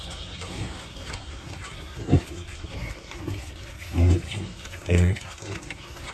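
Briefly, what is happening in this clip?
Wild boar grunting.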